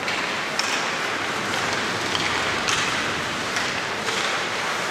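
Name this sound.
ice rink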